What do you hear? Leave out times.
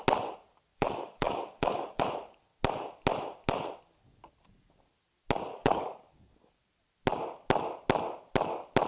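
A .40-calibre competition pistol fired rapidly in strings of shots, often in quick pairs, about twenty-five shots in all, each with a short echo.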